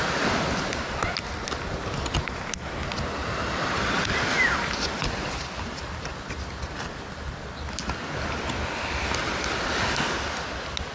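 Surf washing ashore in slow swells, with wind, and sharp plastic clicks and taps from a dive mask frame being handled and pressed.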